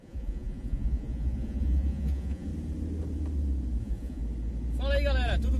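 School van driving along, its engine and road noise heard inside the cabin as a steady low rumble. A man's voice starts near the end.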